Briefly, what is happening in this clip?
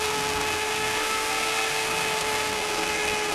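Align T-Rex 500 ESP electric RC helicopter, recorded by its onboard camera in flight. A steady, high motor-and-gear whine sits over loud rotor and wind rush, so loud it overdrives the tiny microphone.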